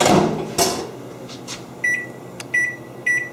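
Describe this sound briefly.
Over-the-range microwave oven.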